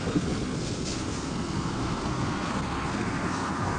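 Steady highway traffic noise, an even roar with no single event standing out.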